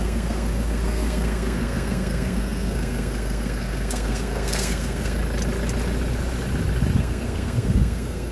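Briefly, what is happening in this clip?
A motor vehicle's engine idling with a steady low hum.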